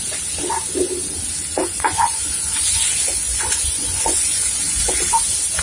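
A spatula stirring and scraping masala in a nonstick kadai, with a steady sizzle of the spices frying in oil and scattered light scrapes and taps on the pan. The masala is being fried until the raw smell of the spices goes.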